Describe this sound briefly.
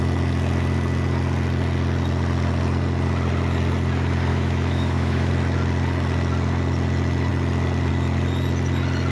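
Oliver 1655 tractor's diesel engine running steadily under load while pulling a cultimulcher, heard close up from the operator's seat.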